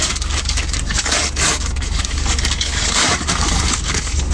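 A brown paper Amazon mailer being torn open by hand, a dense run of crackling rips and rustling paper as the package is pulled apart, over a steady low hum.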